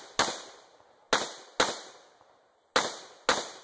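Rifle shots fired as quick double taps: three pairs, the two shots in each pair about half a second apart. Each shot rings off in a short echo.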